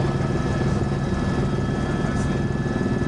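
Airbus AS350 B3 single-turbine helicopter in cruise, heard inside the cockpit: a loud, steady mix of rotor and engine noise with a few constant high whining tones over it.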